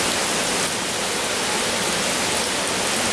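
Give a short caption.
Tropical-storm wind and rain: a loud, steady rushing hiss that hardly changes, stepping slightly in level a few times.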